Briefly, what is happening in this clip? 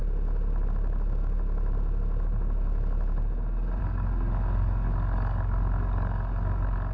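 Jet ski engine running steadily at low speed, heard close up from the craft itself.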